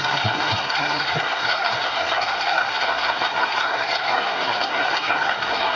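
Steady applause from a large crowd, a dense clatter of many hands, with a man's voice at a microphone trailing off in the first second or so.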